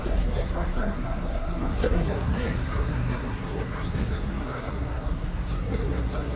cologne, ebertplatz, afternoon conversations
soundmap nrw: social ambiences/ listen to the people - in & outdoor nearfield recordings